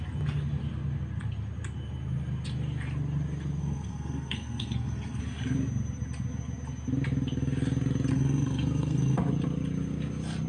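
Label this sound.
engine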